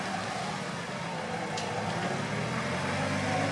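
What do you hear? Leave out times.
Lifted UAZ off-roader on large mud tyres wading slowly through deep muddy water, its engine running steadily.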